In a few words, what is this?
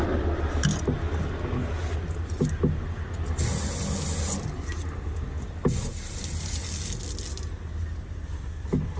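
knife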